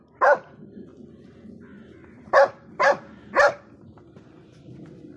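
American pit bull terrier barking at a man approaching it: two barks at the start, then three quick barks about half a second apart beginning about two and a half seconds in.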